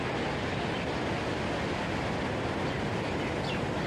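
Steady wash of heavy ocean surf, an even rushing noise with no single wave crash standing out, and a few faint high chirps near the end.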